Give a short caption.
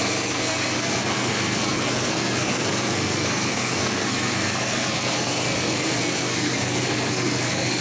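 Snack-pellet processing machinery running: a steady, loud mechanical din with a continuous hum, unchanged throughout.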